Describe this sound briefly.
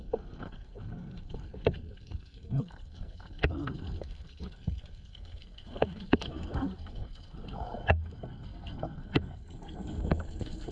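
Underwater sound picked up by a diver's camera: a low rushing of water, with many sharp clicks and snaps scattered irregularly throughout.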